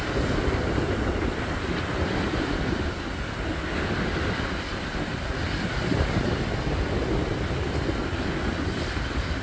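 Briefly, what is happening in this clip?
Wind buffeting the phone microphone in gusts, over the wash of choppy sea and small waves on the shore.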